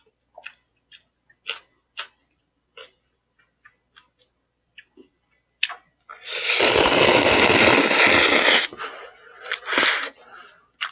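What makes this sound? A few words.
eating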